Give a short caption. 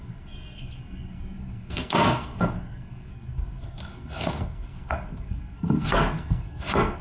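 A cleaver chopping an onion on a plastic chopping board.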